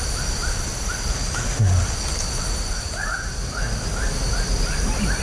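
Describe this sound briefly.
Outdoor wetland ambience.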